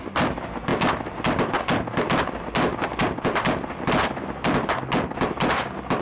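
Rapid gunfire, a steady string of shots at about five a second kept up throughout, as rounds hit and burst a row of pressurized aerosol cans of shaving cream and whipped cream.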